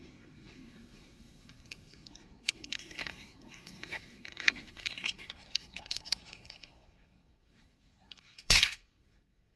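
Dry twigs and bark crackling and rustling as a hand pulls a small plastic doll off a dead branch, a run of small snaps and clicks. Near the end, a single sharp clink as the doll drops into a ceramic bowl.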